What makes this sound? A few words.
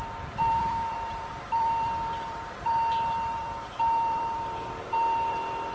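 crossing bell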